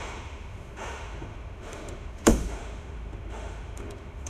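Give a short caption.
Spot-weld dent puller's slide hammer striking as it pulls a dent out of a car door panel.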